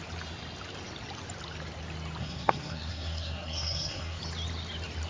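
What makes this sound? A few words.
water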